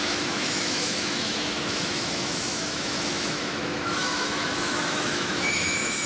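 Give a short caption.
Chencan CC-MS2030AC CNC router with a linear tool changer running.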